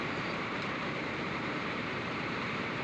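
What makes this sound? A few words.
engine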